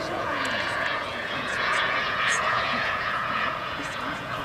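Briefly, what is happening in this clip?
Jet turbine of a giant-scale RC F-15 Eagle model in flight: a steady high whine whose pitch swoops down and up as the jet passes.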